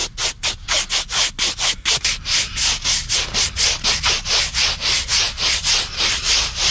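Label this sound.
scrub brush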